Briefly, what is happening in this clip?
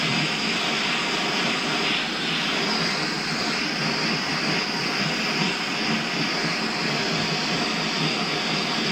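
Handheld gas torch burning with a steady hiss, its blue flame played over wood to scorch it.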